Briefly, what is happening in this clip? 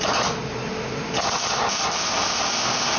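Arc welding on the steel frame of a riding mower.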